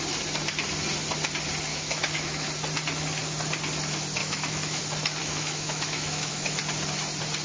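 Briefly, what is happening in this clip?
Semi-automatic paper bag making machine running steadily: a constant low hum under a continuous hiss and rapid mechanical clatter from its rollers and feed.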